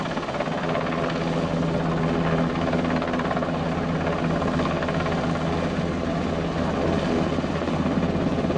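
NH-90 military helicopter flying low and close, its four-bladed main rotor and twin turboshaft engines running with a steady, even beat.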